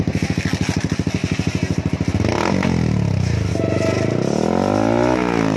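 Motorcycle engine running through an aftermarket Akrapovič-branded slip-on muffler with mid pipe, idling with an even pulsing beat. The throttle is blipped a little past two seconds in, then the revs climb to a peak and drop back near the end.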